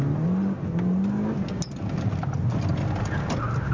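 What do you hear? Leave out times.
Mitsubishi Lancer Evolution's turbocharged four-cylinder engine, heard from inside the cabin, revving hard and climbing through the gears again and again, dropping back at each shift. Several long stretches of tyre squeal and scrabbling come as the car slides through corners.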